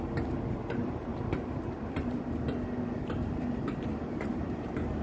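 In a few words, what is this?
electric train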